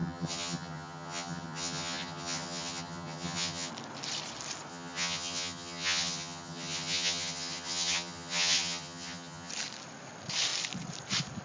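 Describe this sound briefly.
Footsteps crunching and rustling through dry fallen leaves and mulch at a walking pace.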